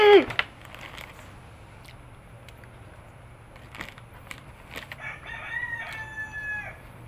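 A rooster crows: a short loud call at the very start that slides down sharply in pitch, then a fainter, longer crow about five and a half seconds in.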